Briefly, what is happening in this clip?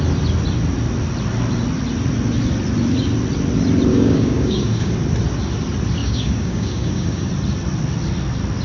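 Outdoor ambience: a continuous low rumble that swells and fades a few times, a steady thin high-pitched tone, and scattered faint bird chirps.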